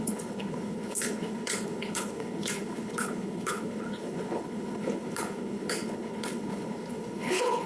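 A toddler's mouth smacking as she chews a blackberry: short wet clicks about two a second, then laughter breaks out near the end.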